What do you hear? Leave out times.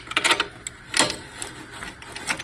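Drill press being adjusted by hand: scattered sharp mechanical clicks and knocks.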